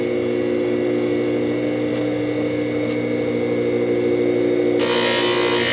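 Bench polishing motor running with a steady hum while a sterling silver ring is pressed against its spinning cloth buffing wheel, the contact adding a hissing rush near the start and again from about five seconds in. A sharp click right at the start.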